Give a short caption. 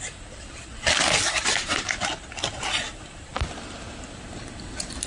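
Soft scraping and rustling of a cardboard cosmetics box and tissue paper as an eyeshadow compact in a velvet pouch is taken out.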